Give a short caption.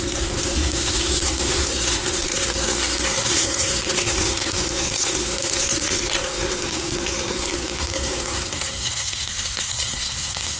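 Quesabirria taco frying in a greased cast iron skillet: a steady sizzle with many small crackles and pops.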